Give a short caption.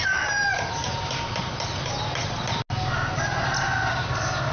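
Chickens clucking.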